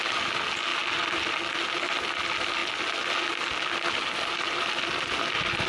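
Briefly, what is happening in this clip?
Bicycle tyres rolling across the wooden plank deck of a trail bridge, a loud low rattle.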